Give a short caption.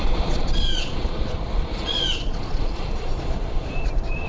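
A bird calling outdoors.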